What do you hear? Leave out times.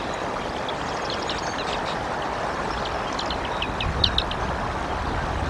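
Steady outdoor rushing noise, wind on an outdoor nest-cam microphone, with short high-pitched bird chirps and quick trills scattered through it.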